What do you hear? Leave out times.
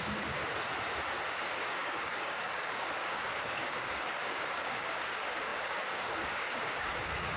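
Steady rain falling on a rice field and leafy undergrowth: an even, unbroken hiss.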